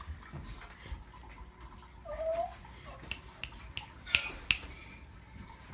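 Footsteps on a hardwood floor with a few sharp clicks, and one short rising squeak about two and a half seconds in.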